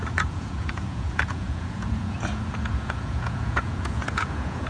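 Scattered light clicks and knocks of hands working at a plastic cover on a metal blade, over a low steady rumble.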